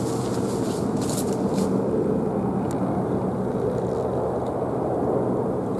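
Helicopter flying overhead, a steady engine and rotor drone with a low hum in it. A few light clicks in the first two seconds.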